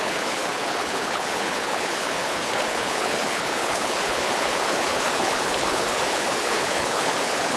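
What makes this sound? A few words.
stream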